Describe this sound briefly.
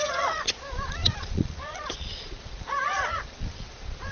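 A flock of gulls calling, many short arched cries overlapping one after another as the birds circle and squabble over food.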